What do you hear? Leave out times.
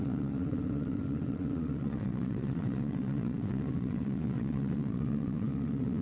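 Motorcycle engine running at low road speed heard from the bike itself.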